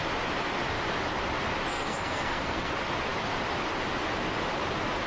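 Steady rush of water from a 50 m waterfall plunging into a river pool.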